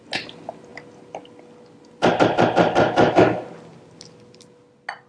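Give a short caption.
A spoon working in a Blendtec blender's plastic jar full of thick beet and plum purée: scattered soft clicks.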